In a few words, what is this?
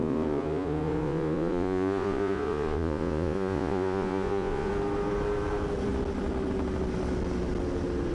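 motorcycle engine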